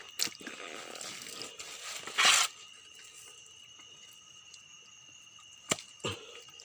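Shallow stream water splashing as a prawn is grabbed at by hand, with one short loud splash about two seconds in and a few small knocks. A faint steady high tone runs behind.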